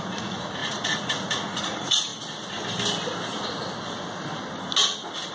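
Light taps and knocks of a toddler's hands and knees against a low glass-topped metal table as he climbs onto it, with two sharper knocks about one and a half and four and a half seconds in.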